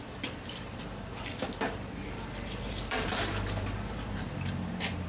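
Motorcycle pushed by hand with its engine off: a few faint clicks and two sharper knocks, about one and a half and three and a half seconds in, over a low steady hum.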